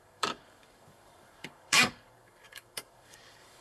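Plywood upper cabinet door of a teardrop trailer being shut against its magnet catches and its push-button locking knob pressed in: a few sharp clicks and knocks, the loudest about two seconds in.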